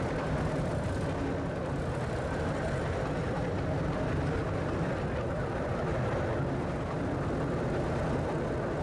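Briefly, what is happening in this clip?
Miniature ride-on train running steadily along its track, heard from a passenger car: the locomotive's gasoline engine running under load, together with the noise of the cars' wheels on the rails.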